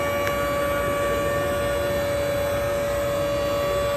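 A steady held hum, one unchanging tone with a fainter overtone above it, over the background noise of a car-repair workshop. A single brief click sounds about half a second in.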